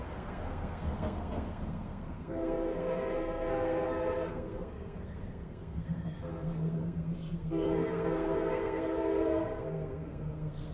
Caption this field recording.
delayed contribution to the World Listening Day 2012 - street noise, radio, birds, too much coffee guitar, train - recorded on Wednesday 07/18/2012